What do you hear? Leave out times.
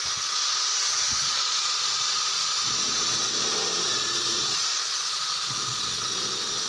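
Corded Gold Dragon impact drill drilling into a sheet-metal panel.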